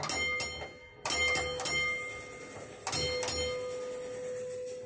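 A vintage tram's foot-operated gong bell struck in three quick runs of a few strikes each, its tone ringing on between them. The bell is working again after a pin was borrowed from the tram's other cab.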